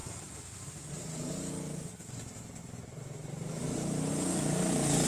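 A road vehicle driving past, its engine and tyre noise growing steadily louder over the last two seconds as it comes close.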